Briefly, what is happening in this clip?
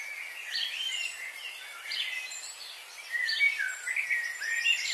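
Birds chirping and calling in quick, overlapping notes, with a faint steady hiss of outdoor background noise underneath.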